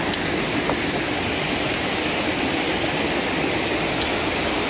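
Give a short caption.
Creek water rushing steadily over shallow rocks and stones.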